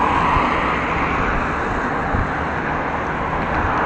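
Steady rushing of car traffic on the road alongside, swelling slightly as cars pass, over a low gusty wind rumble on a bike-mounted action camera's microphone.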